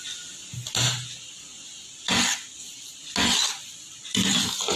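Metal spoon mixing flour and cocoa powder into egg batter in a bowl, scraping and knocking against the bowl in short strokes about once a second, five in all.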